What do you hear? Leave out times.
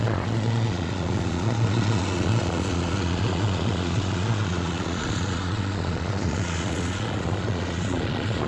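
Claas Jaguar 870 self-propelled forage harvester chopping grass under load, its engine and chopping gear making a steady low drone, mixed with the tractor pulling the forage wagon alongside. The drone eases a little as the machines move away.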